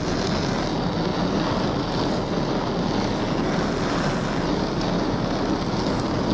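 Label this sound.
crane truck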